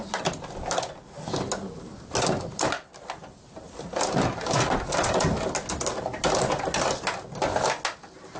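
Stiga rod table hockey game in play: rapid clattering and clicking of the control rods and plastic players as they are twisted and pushed, in irregular bursts.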